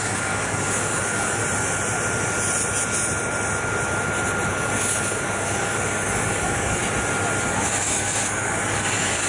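Compressed air jetting from an air-hose nozzle into a desktop computer case: a loud, steady hiss with short louder spurts about two and a half and four and a half seconds in.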